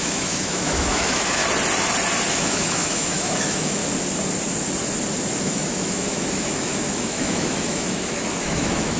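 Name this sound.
scrap metal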